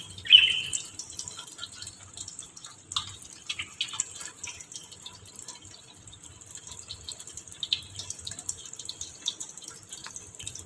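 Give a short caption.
Water from a tap dripping and splashing into a stainless-steel sink, with a steady hiss and many small ticks of drops.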